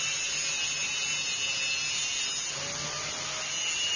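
Angle grinder with a grinding disc running against a metal weld bead, grinding off the excess weld: a steady high whine and grinding hiss that eases slightly for about a second partway through.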